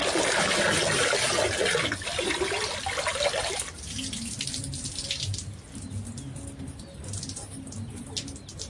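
Water streaming off a soaked cloth lifted out of a plastic tub of washing water and splashing back into the tub. It is loud for about four seconds, then thins to scattered drips.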